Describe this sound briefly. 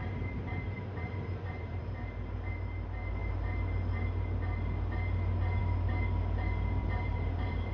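VIA Rail F40PH-2 (GPA-30H) diesel locomotive drawing slowly into the station, its engine rumbling steadily and growing louder as it comes near.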